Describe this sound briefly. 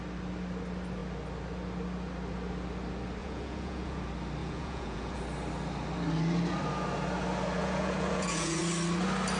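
Railroad maintenance-of-way equipment running past, with a steady engine hum.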